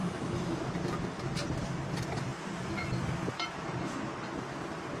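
A machine running steadily with a low hum, with several sharp metallic clinks over it.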